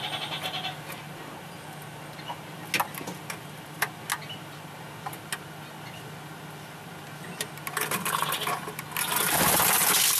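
Pet budgerigars in their cage: a few sharp clicks from beaks or feet on the perches over a low steady hum, then wing flapping that builds from about seven and a half seconds in and is loudest near the end as a bird leaves its perch.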